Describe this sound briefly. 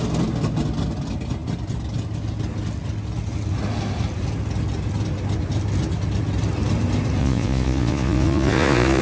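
Plymouth GTX drag car's V8 engine running at a rough, lumpy idle.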